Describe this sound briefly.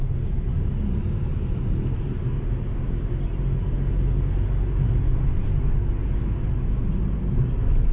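A car driving along a town street: a steady low rumble of engine and road noise.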